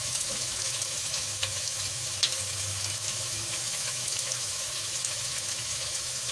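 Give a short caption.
Sliced onions sizzling as they fry in oil in a non-stick kadai, with the light scrape and tap of a spatula stirring them. The sizzle stays steady.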